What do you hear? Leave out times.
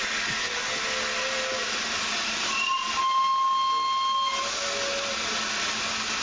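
Steam-hauled passenger train running along the track, heard from an open carriage window: a steady rush and rattle of the carriage on the rails.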